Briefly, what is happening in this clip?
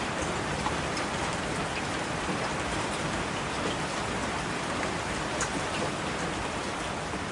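Steady rain falling.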